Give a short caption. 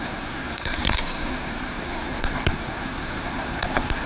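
About fifteen sharp clicks and taps at uneven intervals, some in quick clusters, over a faint steady hiss.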